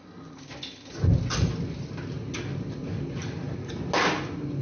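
A low thump on the table about a second in, then handling noise as a paper-wrapped gift is lifted, with a sharp rustle of the paper near the end.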